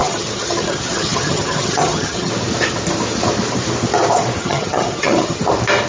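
Chopped onions sizzling in hot oil in an aluminium kadai, being sautéed until translucent, while a metal spoon stirs them with repeated scrapes and clinks against the pan.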